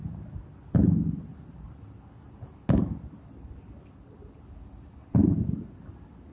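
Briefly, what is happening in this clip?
Aerial firework shells bursting.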